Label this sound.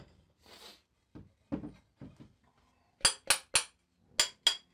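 hatchet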